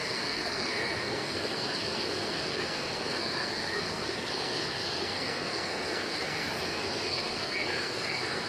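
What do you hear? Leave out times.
Tropical montane rainforest ambience: a steady high-pitched cicada drone with several different birds calling over it.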